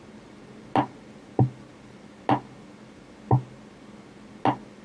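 Computer mouse button clicking about once a second, five clicks in all. Sharp, bright clicks alternate with duller, lower ones, as the mouse is pressed and released to drag objects on screen.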